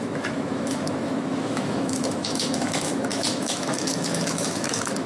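Forks and spoons clicking and scraping against plates and paper pastry cases as two people cut into cream pastries. The light clicks come scattered at first and get busier about two and a half seconds in.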